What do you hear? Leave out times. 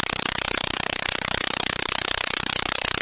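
Steady hiss with no other sound in it, even and unchanging and strongest in the high end: the noise floor of a silent 8mm home-movie transfer.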